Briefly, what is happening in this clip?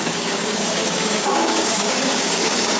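Papdi (small discs of dough) deep-frying in hot oil: a steady sizzle, with a few sharp clicks as the wire skimmer knocks against the pan.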